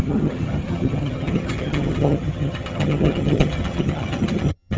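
Outdoor rumble with scattered knocks and clatter, cutting out completely for a moment near the end.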